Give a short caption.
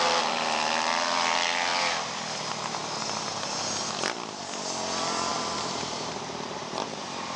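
Racing ATV engines on knobby-tyred quads, revving up and falling back over and over, their pitch rising and dropping with each throttle change.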